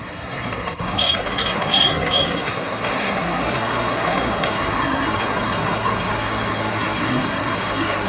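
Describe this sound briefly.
JCB 3DX Super backhoe loader's four-cylinder diesel engine running and revving up and down under load as it pushes soil with its front bucket.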